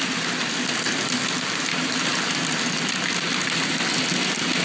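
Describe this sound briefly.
N scale model freight train rolling past on the track: a steady rolling rumble from the wheels and running gear, with many small scattered clicks from the cars' wheels on the rails.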